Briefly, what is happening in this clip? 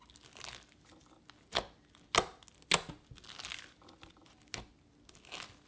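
Cream cheese slime with white foam beads mixed in, squeezed, stretched and poked by hand: irregular crackling and popping, some pops sharp and some longer and smeared, with soft squishing between them.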